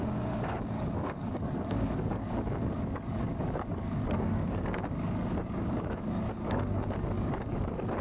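Honda CB190R motorcycle's single-cylinder engine running under way, with wind buffeting the camera's microphone.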